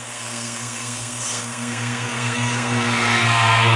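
Garden hose spray nozzle hissing onto the soil and seedlings of a raised bed, the spray growing louder toward the end. Under it runs a steady low mechanical hum.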